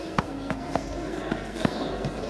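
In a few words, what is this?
footsteps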